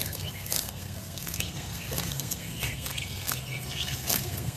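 Geese grazing, their bills pulling and tearing at grass in sharp, irregular clicks about one or two a second.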